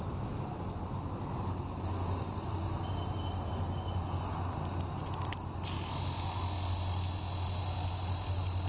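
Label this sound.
diesel train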